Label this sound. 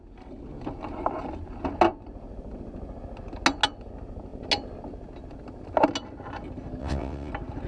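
dragster engine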